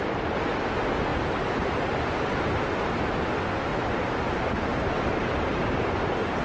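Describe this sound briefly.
Ocean surf breaking and washing on a beach: a steady, even rush of wave noise.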